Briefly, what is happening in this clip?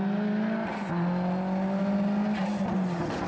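Fiat Uno Turbo's turbocharged four-cylinder engine revving hard through a slalom.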